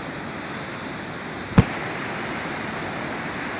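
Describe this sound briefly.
Kegon Falls, a tall waterfall, plunging down its cliff: a steady, even rush of falling water.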